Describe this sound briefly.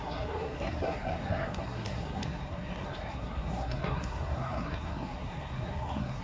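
A pitched baseball smacking into the catcher's leather mitt.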